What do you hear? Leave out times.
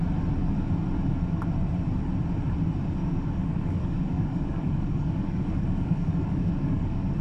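Steady cabin noise of a Boeing 777-200ER airliner on final approach: an even, low rumble of engines and airflow heard from inside the cabin, with faint tones that come and go a few times.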